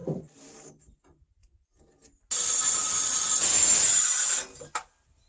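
Makita circular saw cutting into a wooden timber beam: a loud, high-pitched whine and rasp that starts suddenly, lasts about two seconds and stops, followed by a sharp knock. Light knocks of wood being handled come before it.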